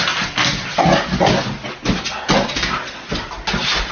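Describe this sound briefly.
Bernedoodle puppy vocalizing in short bursts while jumping and scrambling about, with many short clicks and knocks from its paws on a hard floor.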